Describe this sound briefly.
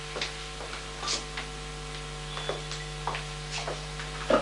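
Irregular light clinks and knocks of crystal glasses and tableware being handled, over a steady electrical mains hum.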